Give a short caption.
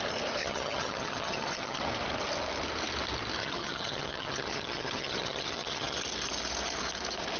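O gauge model train running along garden track: a steady whirr with rapid fine clicking.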